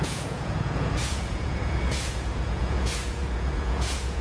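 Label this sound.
fire truck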